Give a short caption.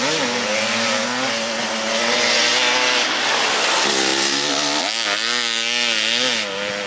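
Enduro dirt bikes riding past one after another, their engines revving up and down as the riders work through the gears.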